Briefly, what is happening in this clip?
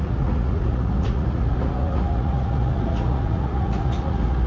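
Hanshin 5500-series electric train heard from inside the car: a steady running rumble with repeated clicks from the rails.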